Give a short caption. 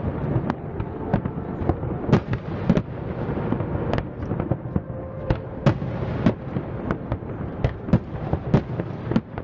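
Fireworks display: a dense, irregular run of loud shell bursts and sharp bangs over a continuous rumble of further explosions.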